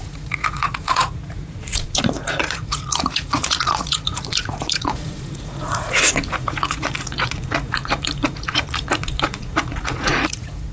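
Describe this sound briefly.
Close-miked biting and chewing of raw seafood, including sliced raw abalone: many sharp, crisp clicks and wet chews in bursts, with a few short pauses between mouthfuls.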